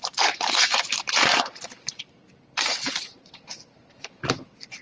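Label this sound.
card pack wrapper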